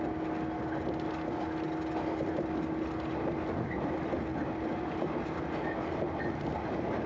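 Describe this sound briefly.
Inside a 115 series electric train running at steady speed: a constant whine from the traction motors over the steady rumble of wheels on rail.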